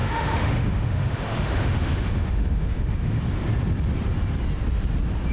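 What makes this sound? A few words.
traffic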